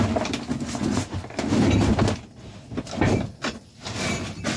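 Clunks and knocks of objects being moved and handled while rummaging, with a heavier thump about two seconds in and a few sharp knocks after it.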